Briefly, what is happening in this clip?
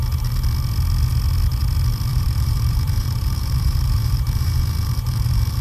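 A damaged hard disk drive with its cover off runs steadily: a rough, heavy low hum from the spinning platter and motor, with a faint steady whine above it. There are no separate clicks.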